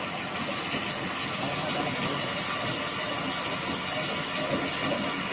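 Coconut-shell charcoal briquette extruding machine running steadily as it presses out square charcoal bars.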